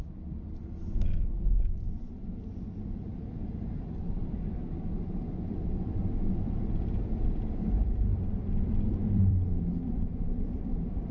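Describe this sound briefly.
Car on the move.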